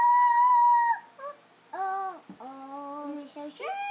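A toddler's long, loud, high-pitched "ahh" squeal lasting about a second, followed by several shorter "ahh" calls, some of them lower in pitch. Another squeal starts near the end.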